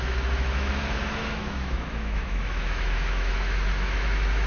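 Car driving slowly in a traffic jam: a steady low rumble of engine and tyre noise, heard from inside the car.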